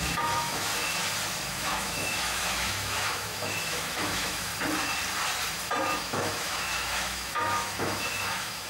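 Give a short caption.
Food sizzling in a frying pan, the hiss slowly dying down, while a wooden spatula stirs it and knocks and scrapes against the pan now and then.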